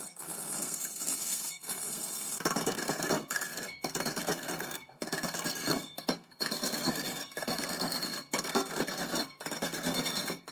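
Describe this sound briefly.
Wood lathe turning a piece of wood, a tool cutting into the spinning wood.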